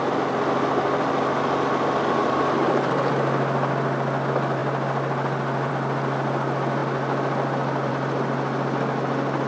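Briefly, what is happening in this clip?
Robinson R44 Raven helicopter's piston engine and rotor running, a steady drone heard from inside the cabin, as the helicopter lifts off from the ground.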